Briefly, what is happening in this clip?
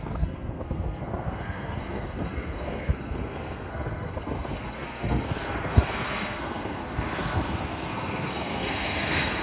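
Twin-engine jet airliner on landing approach, gear down.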